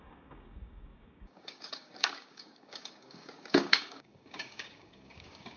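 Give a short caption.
Sharp wooden knocks and clacks of a spear shaft and sword striking a shield and armour in sparring, coming irregularly. Stretches are slowed to half and quarter speed, so those knocks sound lower, duller and drawn out.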